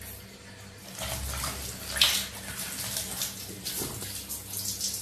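Water splashing in a small tiled bathroom, in a few short splashes.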